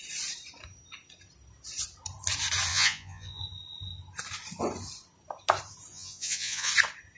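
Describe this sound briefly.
Pages of a large photobook turned by hand one after another.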